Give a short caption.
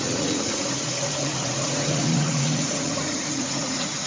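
Jengkol slices sizzling steadily in hot oil in a wok.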